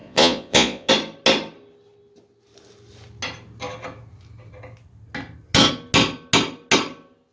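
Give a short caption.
Hammer blows on a chisel driven against the steel shell of a worn upper trailing arm bushing in a rear axle's ear, caving the shell in to get the old bushing out.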